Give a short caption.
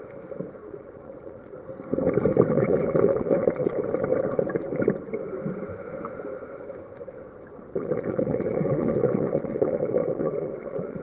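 Scuba diver's exhaled bubbles rumbling out of the regulator, recorded underwater.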